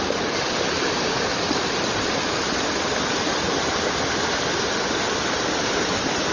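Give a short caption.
Small forest creek running over rocks: a steady rush of water.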